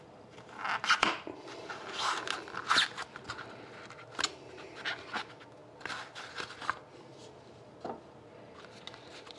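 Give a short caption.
Hands handling a small cardboard trading-card box.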